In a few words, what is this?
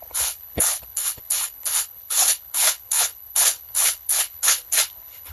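brush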